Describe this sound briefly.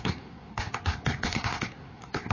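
Typing on a computer keyboard: a fast, uneven run of key clicks with a few short pauses.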